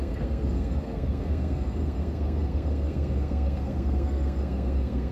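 Steady airliner cabin noise heard from a passenger seat during the descent to land: a deep, even rumble of the engines and rushing air.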